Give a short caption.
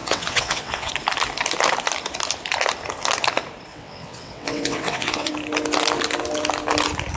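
Irregular crackling and crinkling clicks, some sharp and loud, of the kind a handheld camera or phone makes when it rubs against its microphone.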